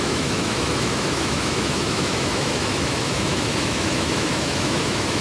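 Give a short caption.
Waterfall in flood, a heavy volume of water pouring over a rock face: a steady, even rush that holds at the same level throughout.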